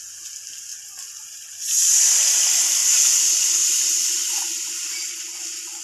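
Water poured from a steel glass into a hot kadai of frying masala: a sudden loud hiss and sizzle about two seconds in as the water hits the hot oil, easing off slowly as the gravy settles to a bubble.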